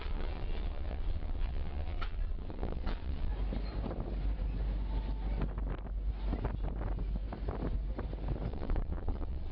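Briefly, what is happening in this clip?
A passenger train rolling along, heard from its open-air car, with wind buffeting the microphone and scattered knocks from the wheels and car.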